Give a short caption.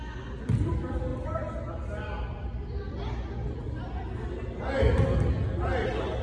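Voices talking in a gymnasium's echo, with a few thuds of a basketball bouncing on the hardwood court.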